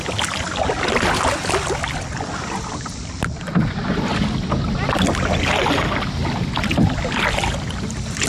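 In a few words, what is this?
canoe paddle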